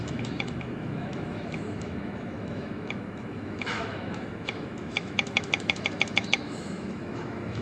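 Light metallic clicks from an engine connecting rod being rocked by hand on its crankshaft journal to check it for play: a few scattered single clicks, then a quick run of about eight clicks in the second half, over a steady low background noise.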